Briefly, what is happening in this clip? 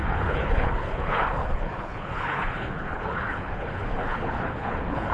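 Aircraft on the runway.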